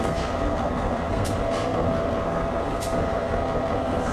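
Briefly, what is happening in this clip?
Diesel-electric freight locomotive engine running loud and steady close by as the locomotive rolls slowly past.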